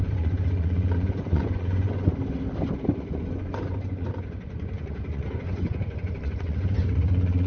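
Auto-rickshaw's small engine running steadily while driving, heard from inside the open passenger compartment, with occasional rattling knocks. The engine eases off a few seconds in and picks up again near the end.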